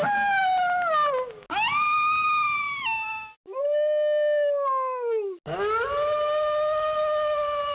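Wolf howling: four long howls in a row, each sliding in pitch. The first falls away, the middle two rise and then bend down, and the last is held steady for about three seconds before stepping down near the end.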